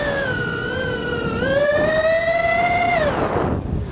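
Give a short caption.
FPV quadcopter's brushless motors whining. The pitch climbs and wavers with the throttle.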